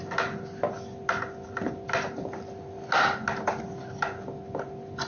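Hollow plastic Hasbro Mega Mighties Hulkbuster figure being handled, its parts giving scattered light clicks and taps, with one sharper knock about two and a half seconds in. A faint steady hum lies underneath.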